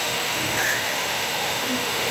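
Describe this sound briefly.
Electric handheld power tool motor, likely the stone polisher, running steadily with a whirring hum and hiss.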